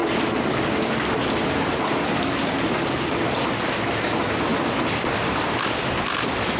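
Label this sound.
river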